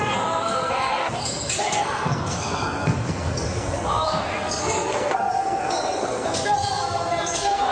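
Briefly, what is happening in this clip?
Basketball game sound in a gym: a ball bouncing on the hardwood court amid the voices of players and spectators, echoing in the large hall.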